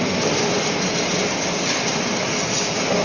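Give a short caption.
Continuous factory-floor machinery noise.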